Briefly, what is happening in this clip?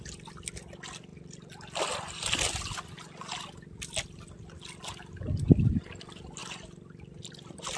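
Seawater splashing and trickling against a small boat in irregular bursts over a steady low hum.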